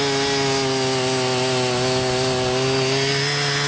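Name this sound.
rotary tiller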